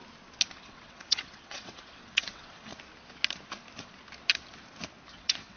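Roller-ski pole tips clicking on asphalt as a skier skates uphill: a sharp click about once a second, with fainter ticks in between.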